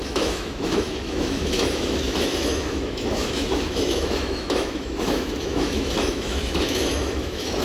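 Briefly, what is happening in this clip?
Diesel multiple unit train running past along the platform: a steady rumble of wheels on rail, with repeated clicks over the rail joints and a few brief high-pitched wheel squeals.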